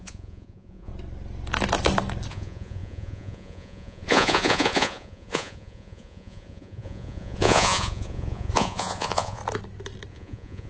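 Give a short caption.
A car's tyre rolling over objects and crushing them: a run of sharp cracks and snaps and several louder crunches, over the low rumble of the car's engine.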